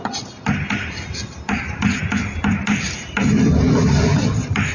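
Chalk writing on a blackboard, faint: a string of short taps and scratches as letters are formed, then a longer scraping stroke starting about three seconds in.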